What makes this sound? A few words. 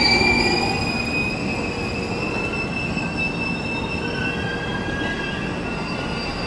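train wheels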